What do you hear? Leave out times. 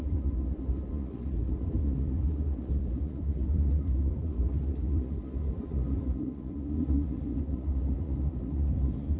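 Cabin noise of an Airbus A320-family jet at takeoff power, heard from a window seat over the wing: a steady low engine rumble with two faint steady tones, through the takeoff roll and the climb-out.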